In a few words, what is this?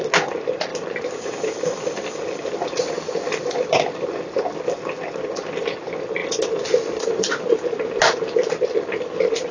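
spoon stirring pot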